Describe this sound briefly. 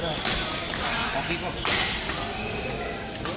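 Badminton rackets striking a shuttlecock during a doubles rally: sharp cracks at irregular intervals, ringing in a large hall, with people's voices talking and calling out at times.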